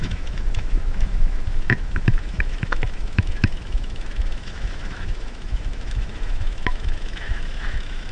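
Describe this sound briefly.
Mountain bike ridden over a rough dirt singletrack, heard from the rider's own bike: a steady low rumble of the ride with frequent rattles and sharp clicks as the bike hits bumps.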